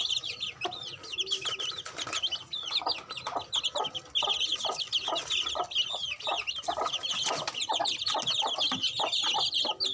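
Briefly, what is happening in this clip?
A flock of young chicks peeping constantly in high, overlapping chirps, with many quick taps from beaks pecking at soil.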